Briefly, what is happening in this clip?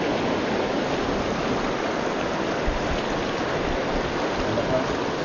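Steady rush of river water churning and flowing below a concrete weir, with a few light clicks scattered through.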